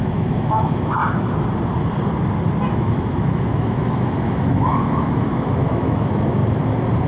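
Steady road traffic noise from a busy multi-lane city avenue, with cars, buses and motorbikes passing. A few short higher-pitched sounds stand out, about half a second in and again around four and a half seconds in.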